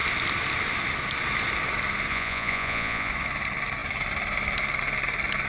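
Steady drone of a helicopter overhead, its rotor and turbine noise mixed with wind rushing over the microphone of a rescuer slung below it on a long line.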